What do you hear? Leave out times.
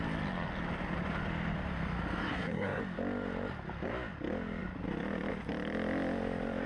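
Motocross bike engine heard close up from the rider's helmet, revving up and dropping back again and again as it is ridden hard round a dirt track, with gear changes and a few sharp knocks from the rough ground.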